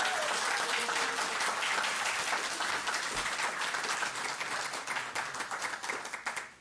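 Audience applauding in a steady burst of clapping that fades out near the end.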